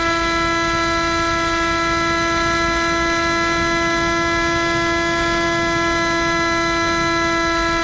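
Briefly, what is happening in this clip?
The Spyhawk RC plane's electric motor and propeller whine at a steady pitch during flight, heard through the onboard keychain camera's microphone.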